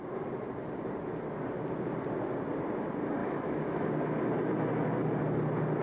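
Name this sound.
engine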